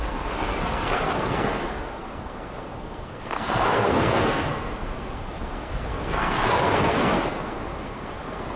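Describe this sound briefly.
Small ocean waves breaking on a sandy beach.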